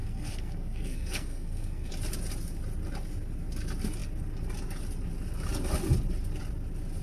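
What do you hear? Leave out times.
Car engine running with a steady low rumble, with scattered light knocks and clicks over it.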